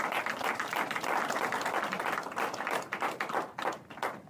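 Audience applauding, the claps thinning out to a few scattered ones and stopping about four seconds in.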